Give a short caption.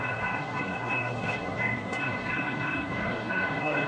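Railroad crossing bell ringing without a break while the crossing signals are active, over a steady rumble of rail and street noise.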